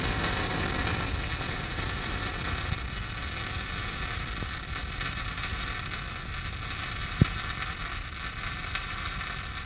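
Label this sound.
welding arc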